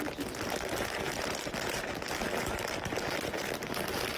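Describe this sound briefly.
A plastic snack-chip bag crinkling and crackling continuously as a cat lies on it and a hand tugs at it.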